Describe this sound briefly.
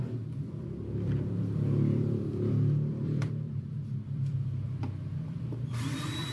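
Cordless drill-driver spinning out the screws of an LED TV's back cover.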